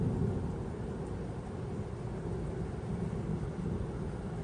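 Thunder rumbling low, loudest at the start, then rolling on steadily.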